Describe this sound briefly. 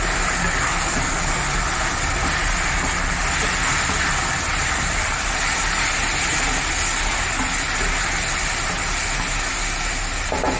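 Prawns, onions and spice powders sizzling in a hot oiled nonstick kadai while being stirred and tossed with a wooden spatula.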